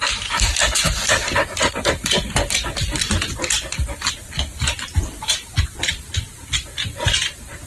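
A Samoyed's claws clicking and tapping on a hard floor as the dog walks and turns about, in quick irregular clicks, several a second.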